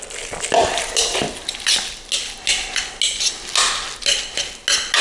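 A metal fork stirring sauced pulled pork in a bowl, clinking and scraping against the bowl in quick, irregular strokes, about two or three a second.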